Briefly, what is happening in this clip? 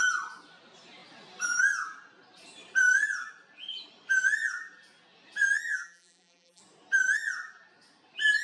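Male Asian koel singing.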